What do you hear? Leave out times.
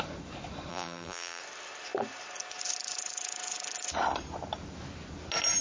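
Metal parts of a vintage chainsaw chain grinder clinking, knocking and scraping as they are taken apart by hand on a steel table, with irregular sharp clicks and taps.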